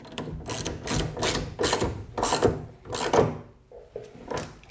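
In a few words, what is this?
ratchet wrench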